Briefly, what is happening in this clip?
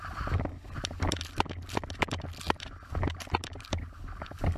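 Wind rumbling on the microphone of an action camera mounted on the rig, over water rushing and spraying past an 81-litre wave windsurf board as it planes fast across chop. The hull slaps the waves in frequent sharp knocks.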